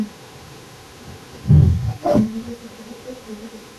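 Amplified playback of a phone voice recording: a loud, low, distorted burst right at the start and another about two seconds in, followed by a brief higher sound, with faint short hums in between.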